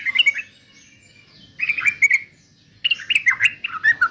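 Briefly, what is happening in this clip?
Yellow-vented bulbul (trucukan) singing.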